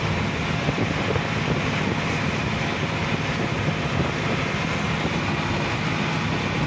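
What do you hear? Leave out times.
Sonalika DI-50 RX tractor's diesel engine running steadily as the tractor drives along a paved road at speed.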